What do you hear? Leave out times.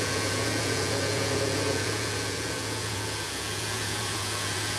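Band sawmill running with its band blade sawing lengthwise through a log.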